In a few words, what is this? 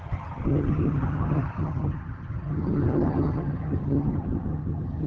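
jet engine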